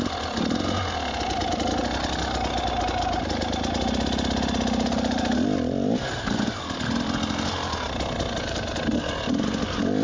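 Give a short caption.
2017 Husqvarna TE 300's single-cylinder two-stroke engine running at low speed.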